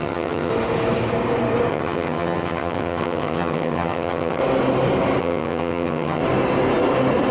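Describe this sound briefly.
Seibu Shinjuku Line electric commuter train passing over a level crossing.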